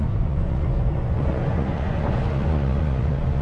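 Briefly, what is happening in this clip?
Heavy truck's Caterpillar C15 diesel engine running steadily under a heavy load, heard from inside the cab on the highway. The engine note dips and changes pitch a few times.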